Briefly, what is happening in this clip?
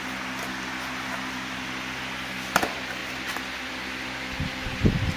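Steady mechanical hum with several low steady tones.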